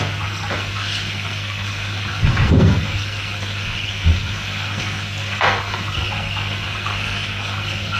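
Handling noises as a rider gets onto a road bike standing on training rollers: a heavy thump about two and a half seconds in, a smaller knock, and a sharp click about five and a half seconds in. A steady low hum and hiss lie underneath.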